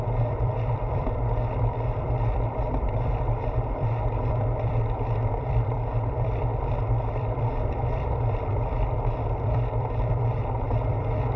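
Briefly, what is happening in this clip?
Steady wind and road rumble from a bicycle rolling along paved road, picked up by a handlebar-mounted GoPro Hero 4 that carries the bike's vibration into the sound.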